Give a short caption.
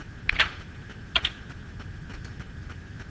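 Computer keyboard keystrokes.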